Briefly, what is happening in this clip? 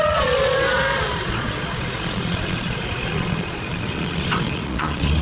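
250-size FPV racing quadcopter flying past.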